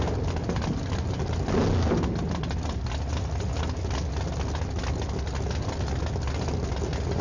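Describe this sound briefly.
Big-tire drag race car's engine idling at the strip, a loud, heavy low rumble with a few short surges.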